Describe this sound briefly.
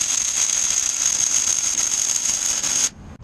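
Arc welding steel strut channel.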